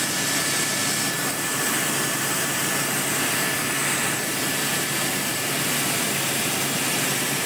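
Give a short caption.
Helicopter in flight, heard from inside the cabin: a constant loud drone of engine and rotor with a steady high whine over a low hum.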